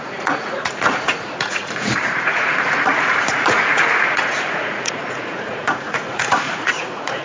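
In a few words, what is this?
table tennis ball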